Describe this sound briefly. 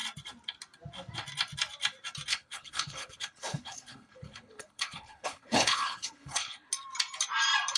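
Irregular clicks and light metallic knocks of hand tools working on a small diesel engine's valve rocker gear while the valve clearance is set.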